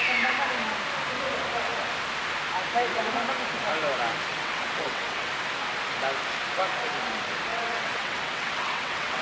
L'Aquila, Fontana delle 99 Canelle - 2017-05-22 08-99 Cannelle
L'Aquila AQ, Italy, 22 May